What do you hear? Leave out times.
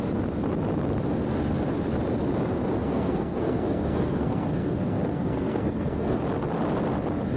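Speedboat engine running steadily at speed, with wind buffeting the microphone.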